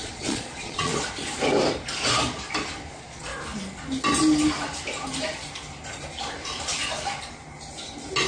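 Spoons and chopsticks clinking against ceramic soup bowls during a meal: scattered light knocks, with sharper clinks at about two and four seconds in.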